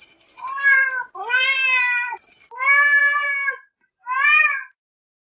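A domestic cat meowing four times, each meow a drawn-out call with a short pause between. The last meow is the shortest. A high thin tone with faint clicks sits over the first second.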